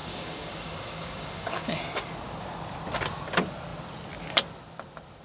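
Toyota HiAce Commuter van's driver door being opened and handled: a handful of sharp clicks and knocks from the latch and panel, over a steady low hum.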